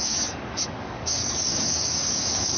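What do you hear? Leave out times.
Air hissing out of a motorcycle tire valve in three long bursts with short breaks, as an over-inflated tire at 41 psi is let down toward 36 psi.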